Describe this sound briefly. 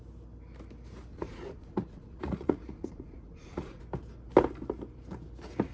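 Irregular taps, knocks and rustles of a pair of sneakers being handled and shifted on their cardboard shoebox.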